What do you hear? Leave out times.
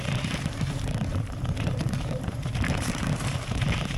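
Wind buffeting the microphone of a camera carried on a bicycle, with the rumble and jolts of riding over an unpaved track: a loud, uneven low rumble throughout.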